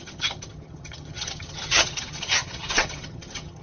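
Foil wrapper of a trading-card pack crinkling and tearing as it is pulled open by hand, a run of crackles with the loudest rips about one and a half and two and a half seconds in.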